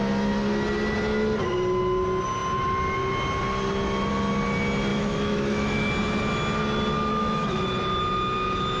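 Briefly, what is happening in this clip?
Porsche 992 GT3 Cup race car's naturally aspirated flat-six engine at full throttle, heard inside the cockpit, its pitch climbing slowly as the car accelerates.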